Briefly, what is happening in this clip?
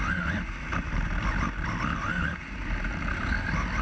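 On-board sound of a radio-controlled Team Durango car lapping a wet track.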